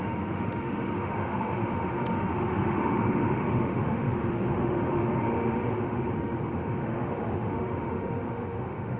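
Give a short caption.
Four-engined Boeing 707-based E-3 AWACS jet on approach, its TF33 turbofans giving a steady rumble with a faint whine, slowly fading as the aircraft flies away.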